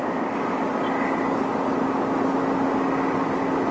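Container ship's engines running as it passes: a steady drone with a constant hum tone over a wash of noise.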